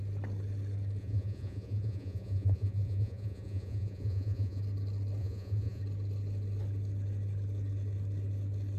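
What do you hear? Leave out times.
Aquarium pump humming steadily at a low pitch.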